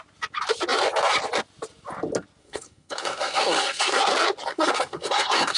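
Inflated latex modelling balloons squeaking and rubbing against each other and the hands as they are twisted into loop twists. The sound comes in scratchy bursts with short pauses, busiest in the second half.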